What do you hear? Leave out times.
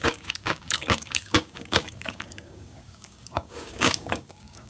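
Close-miked chewing and biting of raw large-eyed herring slices and spicy herring salad with vegetables, a dense run of quick, crisp clicks and crunches.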